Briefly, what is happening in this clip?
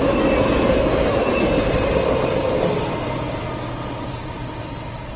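Norfolk Southern diesel locomotive's air horn sounding in three blasts over the low engine rumble, its pitch dropping as the locomotive passes.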